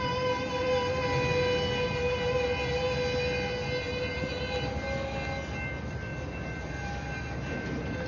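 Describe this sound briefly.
Rail-laden freight cars rolling slowly past, wheels clicking over rail joints, with steady high squealing tones from the wheels.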